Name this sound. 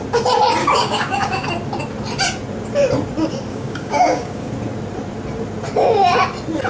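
toddler laughter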